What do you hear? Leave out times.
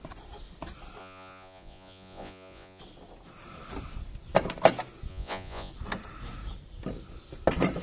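Metal clinks and knocks of a steel spanner and fittings on brass flare nuts as copper refrigerant pipes are joined and tightened. The sounds come in scattered short taps.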